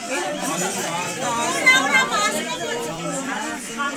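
Several people talking at once in overlapping chatter, a few voices louder around the middle.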